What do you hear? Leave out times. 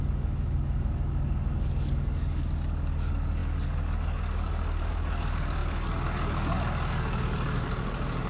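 Tow truck's engine running steadily, a loud, even low drone, with a few light clicks and rattles over it.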